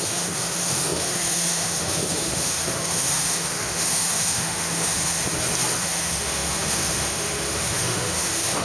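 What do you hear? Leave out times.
Steady rush of wind on the microphone and water noise from an RS 800 sailing dinghy under way, with a faint low hum beneath.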